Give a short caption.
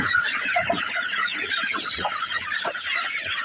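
A crowded flock of young chickens peeping and clucking without a break.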